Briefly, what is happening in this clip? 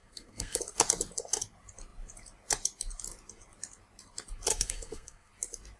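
Computer keyboard typing: quiet, irregular keystrokes in short runs as a line of code is entered.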